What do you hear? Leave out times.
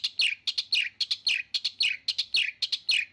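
Long-tailed shrike (cendet) calling.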